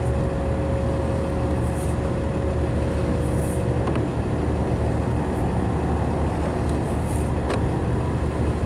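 An engine running steadily, with two light clicks about four and eight seconds in.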